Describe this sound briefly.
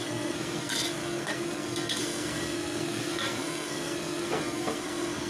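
Metal spatula scraping and clinking against a wok as carrot and cucumber strips stir-fry, with a steady sizzle underneath.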